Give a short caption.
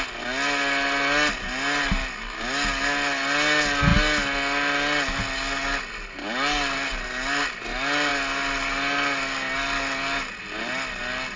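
Small youth motocross bike engine, heard close from the rider's helmet, revving up and down continually as the throttle is worked around the track. A couple of heavy thumps come over bumps.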